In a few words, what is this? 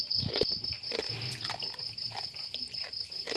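cricket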